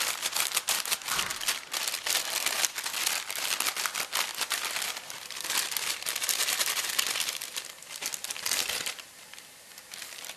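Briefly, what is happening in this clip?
Crinkling plastic packaging of Korean seasoned seaweed (gim) being opened and handled, with the sheets slid out of their plastic tray.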